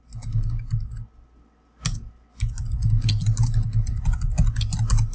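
Typing on a computer keyboard: a short run of keystrokes, a pause with a single tap about two seconds in, then a longer steady run of keystrokes.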